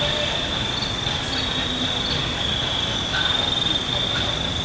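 Night insects chirring steadily, a continuous high trill.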